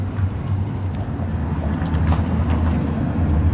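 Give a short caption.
Outdoor town-street ambience: a low, steady rumble that slowly grows louder.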